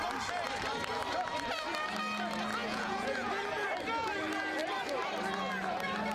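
Many voices talking and shouting over one another: football players and coaches crowded together in a sideline huddle. A low, steady held tone sounds on and off through the second half.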